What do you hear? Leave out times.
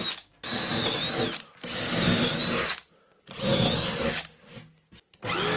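A cordless drill bores through OSB board in four short bursts, each with a high whine.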